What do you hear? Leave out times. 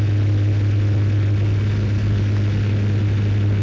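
Steady, loud airliner cabin noise during the climb just after takeoff: the jet engines and rushing air make an even drone over a strong low hum.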